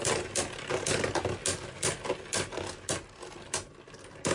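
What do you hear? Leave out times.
Two Beyblade Burst tops, Super Hyperion and Union Achilles, spinning and knocking into each other in a plastic Beyblade stadium.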